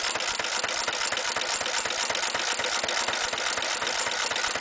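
Circa 1924 Lion D Type throttle-governed stationary petrol engine running steadily, a fast, even rhythm of sharp beats.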